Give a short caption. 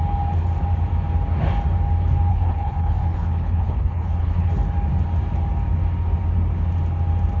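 A passenger train running at speed, heard from inside the carriage.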